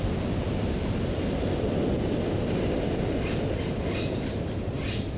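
Steady low rushing outdoor noise. From about three seconds in, a run of short high chirps sits over it.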